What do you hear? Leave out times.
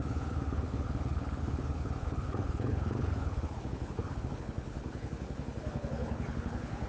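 Motorcycle engine running as the bike rides slowly through city traffic, a steady low hum.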